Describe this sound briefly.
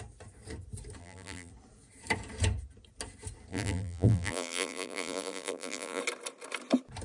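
Large plastic faucet mounting nut being turned by hand onto the faucet shank, with plastic tubing handled around it.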